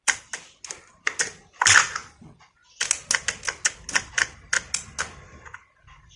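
Sharp clicking as a supply wire is touched on and off the terminals of a motor air-pressure horn's electromagnet, which pulls its plate down each time power reaches it. The clicks come unevenly at first, the loudest about one and a half seconds in, then in a quicker run of about four or five a second from about two and a half seconds in.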